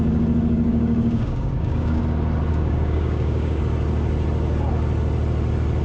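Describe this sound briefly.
Caterpillar C15 diesel of a Kenworth T800 running under way at highway speed, heard inside the cab.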